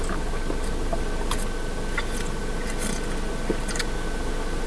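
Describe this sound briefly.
Two people chugging milk from plastic bottles: a few faint gulps and clicks spread out over a steady low hum in a car cabin.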